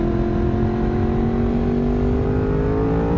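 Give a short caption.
2018 Yamaha R1's crossplane inline-four engine running under way.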